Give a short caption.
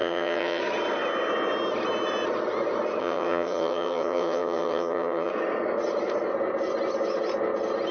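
Continuous whine from a radio-controlled scale wheel loader's electric motors and gearing as it drives and works its bucket, the pitch wavering up and down with the load.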